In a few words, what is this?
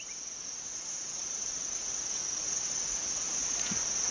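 insects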